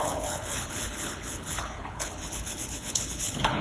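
Flock paint roller rolling glaze across a painted wall: a soft, quiet rubbing hiss, with a few faint ticks.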